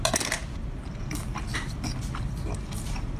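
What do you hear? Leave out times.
A person biting and chewing seafood close to the microphone, with scattered sharp crackles and clicks.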